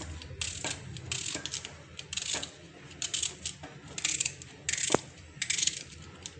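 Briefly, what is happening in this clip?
A knife slicing a red onion held in the hand, with pieces falling into a metal pot: irregular crisp cuts and light clicks.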